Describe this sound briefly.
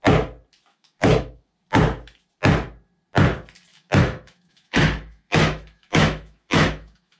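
Hammer blows on the wooden side boards of a casting mould, knocking it loose from a cured epoxy slab.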